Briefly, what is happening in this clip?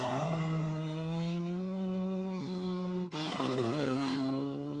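Rally car engine revving hard, its pitch climbing and falling as the car accelerates and drifts, over a loud hiss of tyres on snow, with scattered sharp ticks. The sound breaks off abruptly a few times, as between separate runs.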